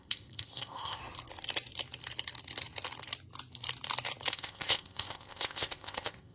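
Plastic wrapper of a protein bar crinkling as it is handled and turned in the hands: a rapid, irregular patter of small crackles.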